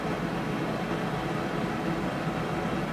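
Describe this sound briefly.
Homemade Frosty T propane venturi forge burner running with a steady rushing flame noise.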